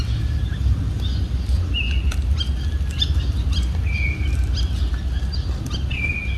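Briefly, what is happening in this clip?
Outdoor bush ambience.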